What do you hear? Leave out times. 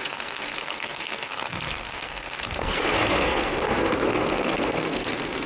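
Underwater detonation of three Bangalore torpedo tubes at about 30 feet depth.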